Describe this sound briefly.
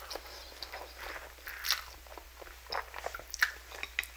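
Close-miked eating sounds: slurping spicy instant noodles, chewing and biting into a sausage, with many sharp wet mouth clicks and smacks throughout.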